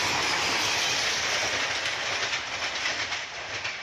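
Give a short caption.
Express passenger train of blue coaches running past close at speed: a loud, steady rush of wheels on rails with clickety-clack over the rail joints.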